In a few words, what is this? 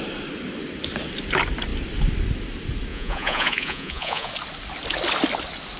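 wading footsteps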